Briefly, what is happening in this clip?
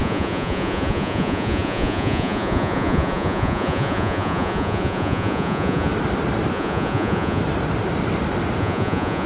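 Fast mountain river rushing through whitewater rapids: a steady, unbroken rush of water.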